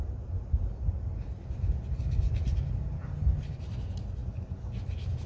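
Pentel Aquash water brush rubbing and scratching faintly across watercolor paper in short painting strokes, over a steady low rumble.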